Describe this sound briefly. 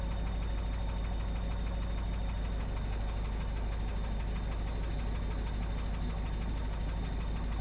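Thiokol Spryte snowcat's engine running steadily.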